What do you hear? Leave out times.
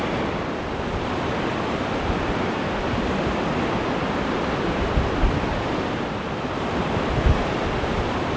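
Steady rushing of the Salmon River's water, an even unbroken noise.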